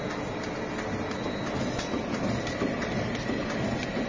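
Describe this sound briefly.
Automatic paper hole-punching machine running.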